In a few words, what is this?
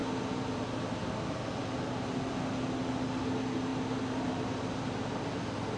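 hum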